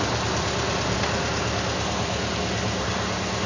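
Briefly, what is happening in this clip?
1929 Ford Model A's four-cylinder flathead engine idling steadily with an even putt-putt.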